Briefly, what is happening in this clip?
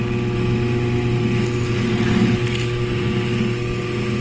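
Dental polishing lathe motor running steadily, spinning a cloth rag wheel that brushes against an acrylic denture as it is polished. The sound swells briefly a couple of times.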